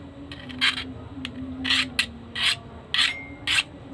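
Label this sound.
knife sharpener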